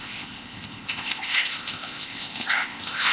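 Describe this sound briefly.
Street roller hockey on asphalt.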